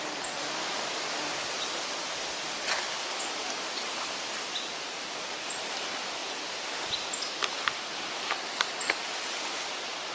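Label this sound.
robin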